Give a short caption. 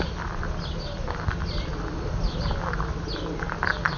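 Pigeons cooing repeatedly while small birds chirp, over a steady low rumble.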